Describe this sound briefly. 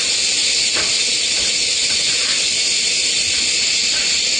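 Steady high-pitched chorus of insects such as crickets.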